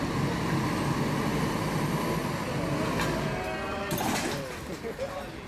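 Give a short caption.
A motor vehicle's engine running steadily under load, with rough noise.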